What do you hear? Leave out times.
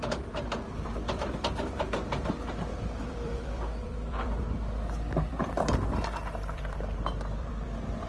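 Sumitomo excavator's diesel engine running steadily while its bucket digs through stony ground, with frequent irregular clacks and knocks of rocks striking the steel bucket and each other.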